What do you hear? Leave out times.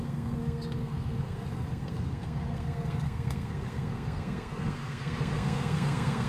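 Caterpillar hydraulic excavator's diesel engine running steadily under load while it digs and loads soil, with a few sharp clanks along the way.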